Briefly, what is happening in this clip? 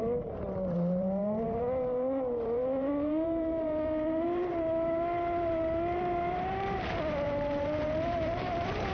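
BMW M3 rally car's engine at full throttle, loud.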